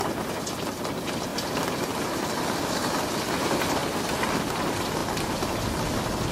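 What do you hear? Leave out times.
Steady rain falling, an even hiss with scattered single drops ticking through it.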